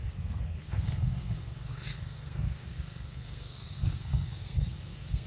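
A steady, high-pitched drone of insects in the forest, with irregular low rumbling on the microphone underneath and a brief crackle about one and a half seconds in.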